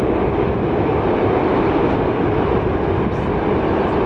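Boeing 747's four jet engines running at low approach power as the airliner flares and touches down, a steady even rush of jet noise with no sharp change.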